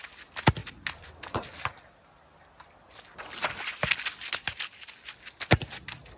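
Football kicked hard twice, two sharp thuds about a second in and near the end, between running footsteps slapping and splashing on a waterlogged pitch.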